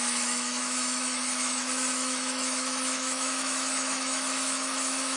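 Kitchen blender running steadily at speed, grinding dried chimichurri herbs into a powder; a steady motor whine whose pitch creeps up slightly.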